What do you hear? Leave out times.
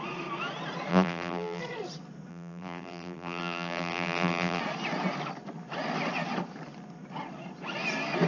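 A 1/10-scale RC rock crawler's electric motor and drivetrain whining in bursts, the pitch rising and falling with the throttle as it crawls over the mud.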